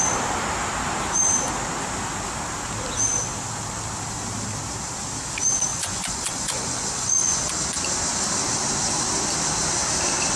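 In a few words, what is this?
outdoor ambience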